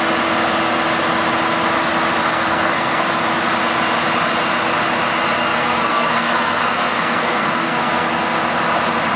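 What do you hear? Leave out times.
John Deere 6190R tractor's six-cylinder diesel engine running steadily under load as it drags a silage trailer through deep mud.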